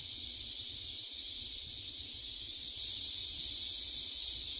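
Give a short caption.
Steady, high-pitched insect chorus that holds an even, unbroken level.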